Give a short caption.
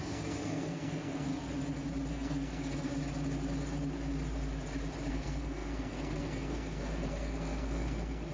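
Engines of classic cars, Chevrolet Camaros and a Chevrolet pickup, running steadily at low speed as they cruise slowly past one after another, with a strong low rumble.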